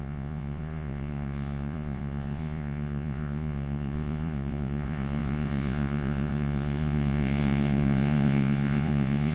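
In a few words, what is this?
diesel locomotive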